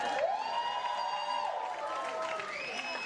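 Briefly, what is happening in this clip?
Audience applauding and cheering.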